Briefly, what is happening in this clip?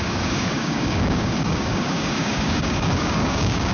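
Boeing F/A-18's twin jet engines running on deck.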